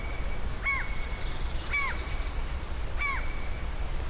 Strömbäck Kont nature reserve. Lake scene.
Nesting gulls. Birds washing. Sea and a plane is keynote in background. Talking in background. Group kaving Fika. Rode NT4